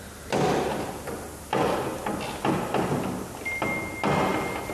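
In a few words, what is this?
knocking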